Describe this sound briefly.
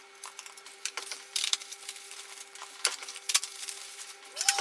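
Bubble wrap and plastic packaging crinkling and rustling faintly as small parts are unwrapped by hand: scattered soft clicks.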